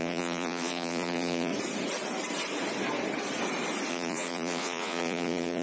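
Automatic weighing and packing line for frozen chicken pieces running: steady, loud machine noise without a clear beat.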